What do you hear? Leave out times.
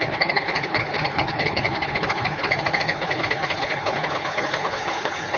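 Screw-type biomass briquetting machine running while it extrudes a coffee husk briquette through its die: a steady machine tone under dense, rapid, irregular clicking and crackling.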